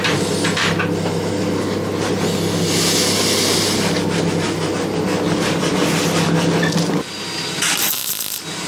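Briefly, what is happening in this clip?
A handheld electric rotary cleaning tool runs steadily on rusty sheet steel from a VW bus D-pillar, with repeated bursts of harsh metallic scraping each time it is pressed onto the panel to strip it clean.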